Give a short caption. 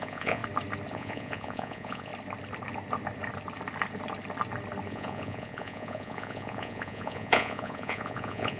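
Pot of meat, potato and carrot stew bubbling at a boil while it is stirred.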